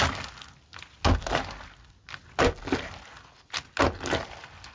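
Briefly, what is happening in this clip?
Yom Slime's Moon Crystal Jelly slime being squeezed and worked by hand, in a long series of short bursts of crackly noise with brief quiet gaps between them.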